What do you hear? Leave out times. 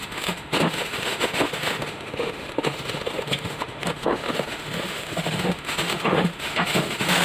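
Plastic packaging crinkling and rustling in short, irregular crackles while a parcel is unwrapped and its cardboard box is cut open.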